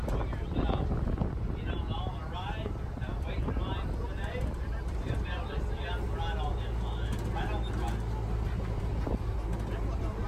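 Open-air passenger tram running steadily, with a constant low rumble and wind buffeting the phone's microphone, under indistinct chatter from passengers.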